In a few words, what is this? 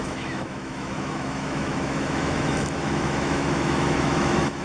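motorboat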